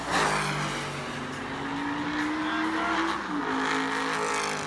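Vintage V8 race cars, led by AC Cobras, passing at speed one after another. One car's engine note climbs and then drops sharply as it goes by, about three and a half seconds in.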